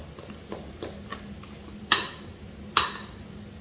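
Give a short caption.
A spatula scraping and tapping against a glass mixing bowl as thick creamy pie filling is pushed out into a crust.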